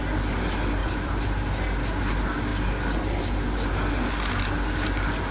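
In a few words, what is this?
nail applicator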